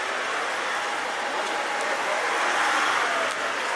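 Street traffic noise with a taxi van passing close by. A steady rush of vehicle sound swells slightly about three seconds in.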